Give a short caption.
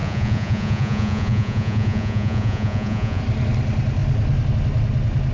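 1968 Plymouth Barracuda's 416 cubic-inch Mopar V8, built with a Comp 274S camshaft, TTI headers, a TTI X-pipe and an open-element air cleaner, idling steadily with no revving. It is heard first from the front of the car.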